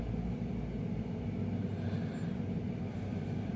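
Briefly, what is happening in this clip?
Steady low background rumble.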